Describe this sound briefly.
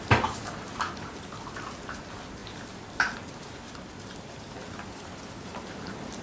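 A litter of Labrador Retriever puppies playing on a concrete floor: a steady patter of paws and claws clicking and scuffling, broken by two short sharp sounds.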